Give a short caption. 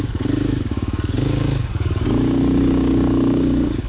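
KTM 350 XC-F single-cylinder four-stroke dirt bike engine running under constantly changing throttle. The pitch rises and falls.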